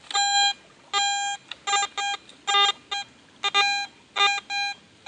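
Garrett AT Gold metal detector giving its target tone: a dozen or so short, mid-pitched beeps, roughly two a second and uneven in length, as the search coil is swept back and forth over a buried target. A few beeps drop to a lower tone. The signal marks a target that the detector puts about 8 inches deep.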